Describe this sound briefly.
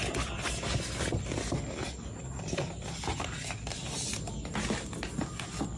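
Stiff printed card and a glossy folded brochure handled by hand.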